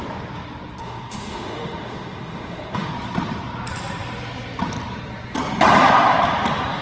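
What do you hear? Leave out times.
Racquetball striking the walls and floor of an enclosed racquetball court: scattered sharp smacks and bounces.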